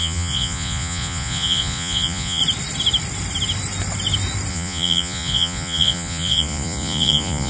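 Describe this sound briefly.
Night insects calling.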